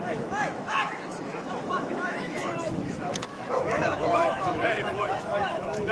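Spectators' voices talking and calling out over one another, with no single voice clear enough to make out words.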